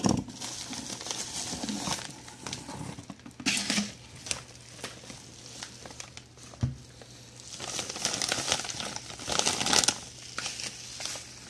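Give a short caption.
Packaging being opened and handled: a cardboard box's flaps moved about, bubble wrap and a clear plastic bag crinkling, with scattered taps and knocks.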